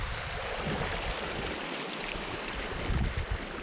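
Water rushing out through a breach opened in a beaver dam: a steady hiss, over a low, uneven rumble.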